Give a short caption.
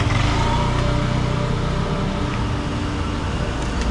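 Motor scooter engine passing close by in a narrow alley.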